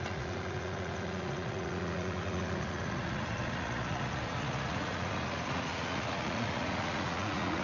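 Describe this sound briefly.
Diesel engine of a tracked asphalt paver running steadily while the machine lays asphalt.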